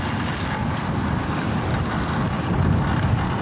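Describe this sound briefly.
A shopping cart's wheels rattling over wet parking-lot pavement, mixed with strong wind buffeting the microphone.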